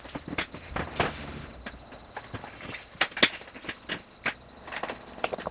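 Scattered light knocks and clicks of an aluminium T-slot roof rack being shifted into place on a vehicle roof and of steps on and off a stepladder, over a steady high-pitched whine.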